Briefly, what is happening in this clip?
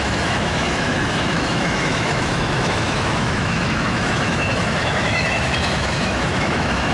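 Loud, steady rolling noise of a passing CSX double-stack intermodal freight train, its well cars of containers and trailers running on steel rails.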